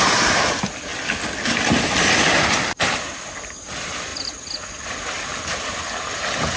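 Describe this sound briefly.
Dry vines and brush rustling and crackling as they are pulled and dragged.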